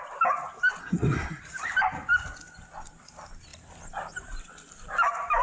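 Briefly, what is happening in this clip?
Hunting dogs whining and yipping over and over in short high-pitched calls.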